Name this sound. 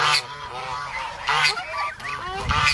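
duck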